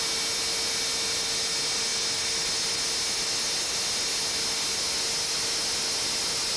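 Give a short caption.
A DIY CNC router's spindle and end mill milling aluminium: a loud, steady high-pitched whine and hiss of cutting, with a steady lower hum under it.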